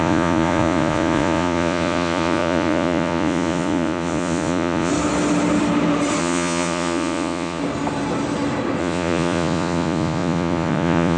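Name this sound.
freight train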